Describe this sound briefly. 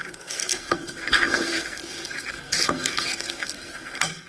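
A metal spoon stirring halved plums and sugar in a stainless steel pot, with irregular scraping and a few sharp clinks of the spoon against the pot.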